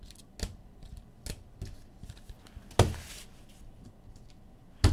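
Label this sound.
trading cards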